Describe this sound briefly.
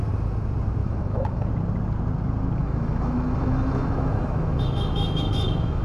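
Motorcycle engine running steadily under road and city-traffic noise as it rides along.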